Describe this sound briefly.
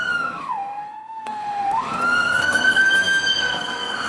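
Emergency-vehicle siren in a slow wail: a tone that climbs, holds.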